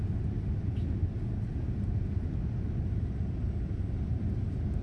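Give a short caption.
Steady cabin noise of a Boeing 787-9 airliner in flight, heard inside the cabin: an even, low rumble of engine and airflow noise with no change in level.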